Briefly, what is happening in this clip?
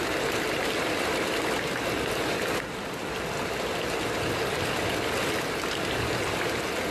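Heavy rain falling on a corrugated metal roof.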